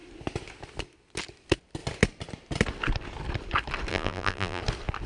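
Running footsteps crunching over pine needles and dry leaves: an irregular patter of thuds and sharp clicks, with rustling between them in the second half.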